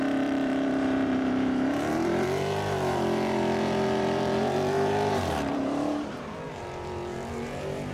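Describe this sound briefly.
Engines of pickup trucks and cars revving hard again and again, pitch climbing and dropping with each rev, during burnouts.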